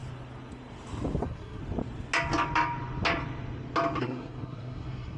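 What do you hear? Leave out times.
Metal clanks and ringing clangs as a semi-trailer's rear swing-door lock handle and rods are worked and the door is swung open. Under them runs the steady hum of the truck's idling engine.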